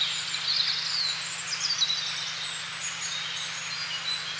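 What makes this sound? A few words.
birds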